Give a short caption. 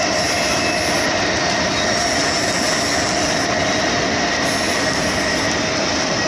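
Electrofishing rig's inverter giving a steady electric whine over a hiss, with a very high tone switching on and off.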